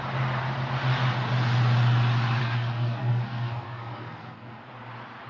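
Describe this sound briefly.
A motor vehicle's engine running.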